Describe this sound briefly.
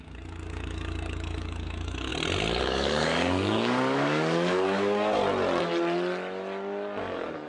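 BMW F10 520i engine free-revving while parked, heard through a de-catted Armytrix valvetronic exhaust with quad tips.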